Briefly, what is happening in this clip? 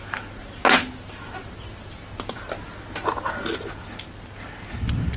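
Handling noise of an SSD and its laptop drive caddy.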